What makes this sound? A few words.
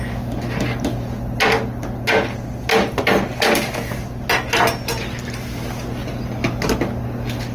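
knocks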